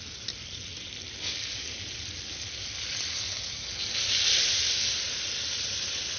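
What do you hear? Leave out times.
Bacon-wrapped meatloaf sizzling in hot grease on a Blackstone flat-top griddle, with a few light clicks of a metal spatula and tongs.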